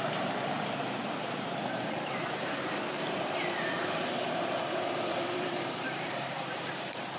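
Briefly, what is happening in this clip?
A vehicle engine runs steadily in the background.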